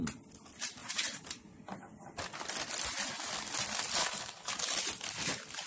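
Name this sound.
plastic wrapper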